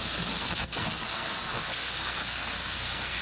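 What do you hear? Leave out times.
Air carbon arc gouging on a steel truck axle housing: a loud, steady hiss and crackle of the arc and its compressed-air jet blasting molten metal out, over a low steady hum.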